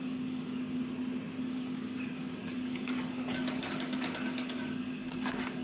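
A steady low hum, with faint clicks and rustles from about halfway in as a stack of books is handled and lowered.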